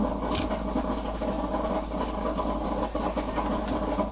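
Steady machine hum with a few faint crisp rustles and light clicks as strips of crispy bacon are laid onto bagel sandwiches on plastic plates.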